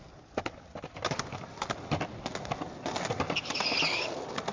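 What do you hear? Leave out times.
Skateboards rolling on concrete, with repeated sharp clacks as tails pop and boards land.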